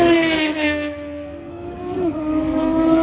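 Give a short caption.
Kawasaki Z1000's inline-four engine running loud through an SC-Project full exhaust system as the bike passes, its note held fairly steady.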